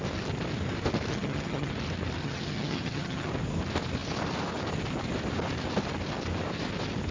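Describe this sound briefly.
Steady rush of wind on the microphone aboard a moving ferry, with the low hum of the ferry's engine underneath.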